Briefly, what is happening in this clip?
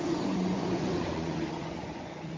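Diesel multiple unit passing directly beneath.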